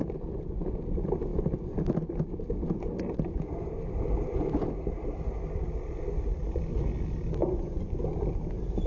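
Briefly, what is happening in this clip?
Cyclocross bike riding fast over bumpy grass: a steady rumble and rattle from the tyres and frame, with scattered sharp clicks.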